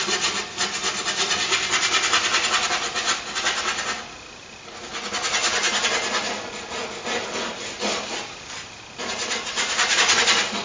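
A No. 4 Rosemary brush scrubbing oil paint in quick back-and-forth strokes, a dry, scratchy rubbing, stopping briefly about three and a half seconds in and again near the end before starting up once more.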